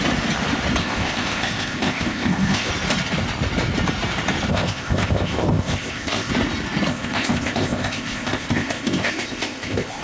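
Passenger train coaches rolling past close by: a steady rumble of wheels on rail with a rapid, uneven run of clicks as the wheels cross the rail joints.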